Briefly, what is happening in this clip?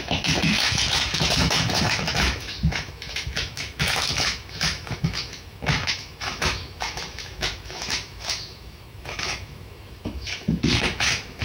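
A kitten scrabbling and clawing at a cloth mat and a blanket on a rug, making rustling and scratching sounds.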